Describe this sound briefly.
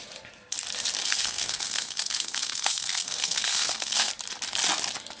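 Foil wrapper of a Match Attax trading-card packet being crinkled and torn open by hand.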